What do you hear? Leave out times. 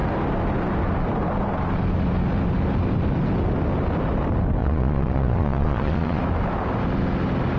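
Light aircraft's piston engine running steadily in flight, loud, with wind rushing over the microphone.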